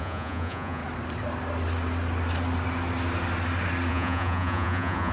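Insects trilling in a steady high-pitched tone over a low, steady rumble, with soft scattered steps of someone walking.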